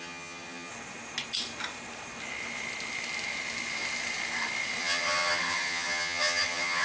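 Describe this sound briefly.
A brief knock.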